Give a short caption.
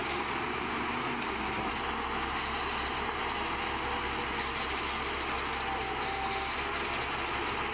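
Shantui DH17C2 crawler bulldozer working, its diesel engine running steadily as it pushes a load of dirt.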